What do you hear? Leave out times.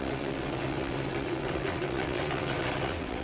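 Scania K280UB city bus heard from inside the passenger cabin while under way: a steady diesel engine and drivetrain drone with road and tyre noise.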